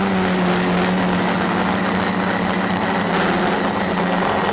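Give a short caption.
Quadcopter's four MultiStar 2212 920kv brushless motors spinning 10x4.5 propellers, heard from the camera mounted on the craft: a loud, steady buzzing hum with wind noise.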